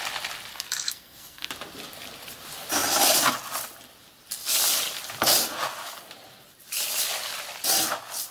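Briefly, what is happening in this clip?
Hard firework stars clicking and clinking against each other and the cardboard as they are packed by hand into a cylindrical paper shell casing, with rustling paper and a rattle of black burst-charge granules. Many short clicks, irregular and uneven in loudness.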